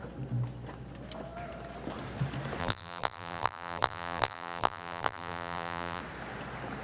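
A man clapping his hands close to a microphone: seven sharp claps at about two and a half a second, between about two and a half and five seconds in, over a faint steady haze of room noise.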